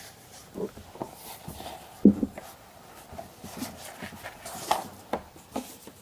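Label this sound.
paper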